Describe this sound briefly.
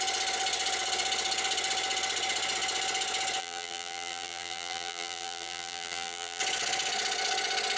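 Excalibur scroll saw running steadily, its number 3 blade cutting through MDF.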